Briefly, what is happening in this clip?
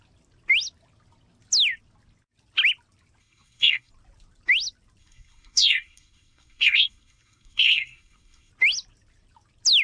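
Red-cowled cardinal (galo de campina) giving its whip call.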